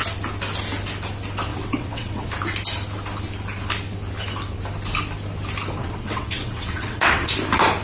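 Scattered clinks and knocks of plates and cutlery during a meal, a few isolated taps and then a louder cluster near the end, over a steady low hum.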